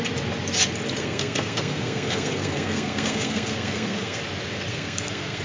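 Light plastic clicks and rattles from handling a coolant jug and the coolant reservoir's cap and funnel, scattered over a steady low background hum.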